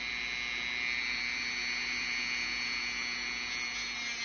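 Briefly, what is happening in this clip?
Handheld rotary tool with a sanding drum running steadily with a high whine, grinding into a silver ring worn on a finger to cut a groove in the band so the stuck ring can be removed.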